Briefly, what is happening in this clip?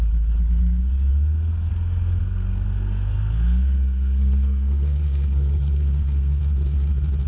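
Snowmobile engine running close to the microphone.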